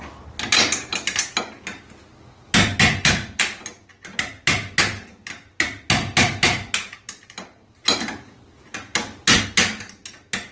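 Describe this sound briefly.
Hammer blows on metal, coming in repeated bursts of several quick strikes, knocking a crooked rear shock absorber's lower mount into place.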